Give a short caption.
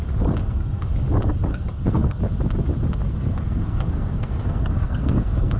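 Wind buffeting the microphone during an electric mountain bike descent, over a steady low rumble, with irregular clattering of the tyres and bike over the trail.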